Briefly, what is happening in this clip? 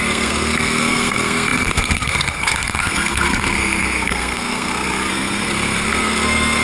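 Go-kart engine running, heard from on board the kart, its pitch slowly rising and falling with the throttle.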